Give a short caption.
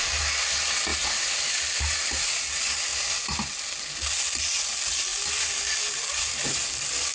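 Food sizzling as it fries in a pan while being stirred, with a few clicks of the utensil.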